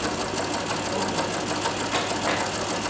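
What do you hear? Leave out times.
CowBoy 6900 compound-feed, cylinder-bed binding sewing machine stitching binding tape onto leather, running steadily.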